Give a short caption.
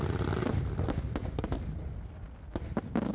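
Aerial fireworks bursting overhead: a rolling low rumble under clusters of sharp bangs and crackles.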